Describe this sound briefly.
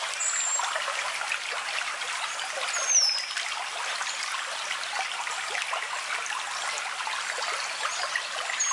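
Steady running water of a small stream.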